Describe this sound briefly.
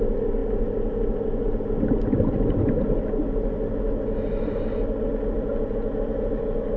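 Underwater sound through a camera held below the surface.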